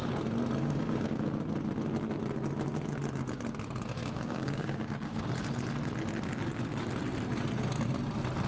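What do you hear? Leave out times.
Several vintage Trans-Am Camaro and Boss 302 Mustang race cars with V8 engines, running loud and steady at low revs as they roll slowly past.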